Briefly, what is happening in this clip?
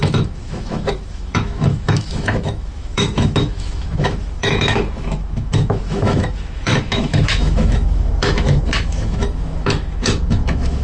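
Irregular metallic clicks, clinks and knocks of a spanner and ratchet working the centre nut of an Andre Hartford friction shock absorber, the rusty steel arms shifting and knocking on the workbench as the bolt is worked undone.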